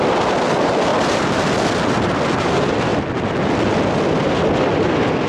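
Loud, steady wind noise buffeting the camera microphone, a constant rushing with a brief dip about two and a half seconds in.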